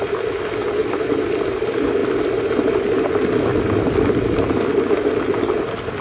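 Glass electric kettle switched on and heating water: a steady bubbling rumble with fine crackling from the water inside.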